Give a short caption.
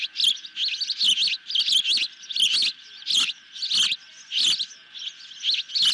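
Ospreys at the nest calling.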